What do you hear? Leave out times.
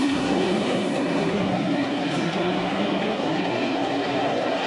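A pack of dirt-track sportsman race cars running at full throttle.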